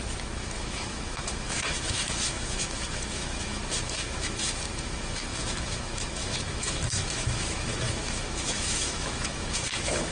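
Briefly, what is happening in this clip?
Sheet of paper being folded and creased by hand: faint, scattered sharp crackles as folds are pressed.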